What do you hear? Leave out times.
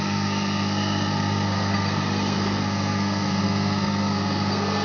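Laser cutting machine running.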